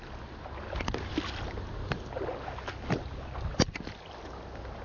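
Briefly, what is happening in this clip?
Shallow, rocky stream running, with splashes and scattered sharp knocks and clicks from wading among the stones.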